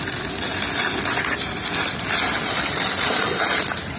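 Irregular rustling and crackling, louder for a moment about three seconds in.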